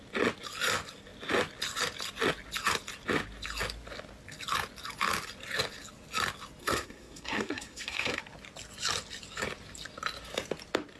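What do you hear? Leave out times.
Hard clear ice cubes bitten and crunched between the teeth.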